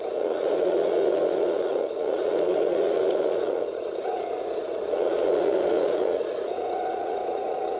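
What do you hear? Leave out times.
Radio-controlled CAT 953C track loader model running: a steady mechanical noise from its motors and drivetrain that grows louder and eases off several times as it drives and works its bucket, with a few brief short whines now and then.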